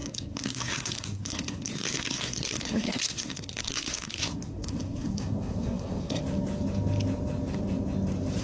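Foil wrapper of a Pokémon booster pack being torn open by hand, with a dense run of crinkling and crackling that stops about four and a half seconds in.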